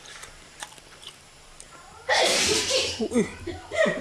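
A man chewing food with faint mouth clicks. About two seconds in, he lets out a sudden loud burst of breath and voice, like a sneeze, followed by several short vocal sounds.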